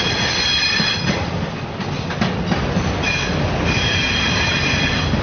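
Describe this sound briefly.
Autorack freight cars rolling past: a steady rumble and clatter of steel wheels on rail.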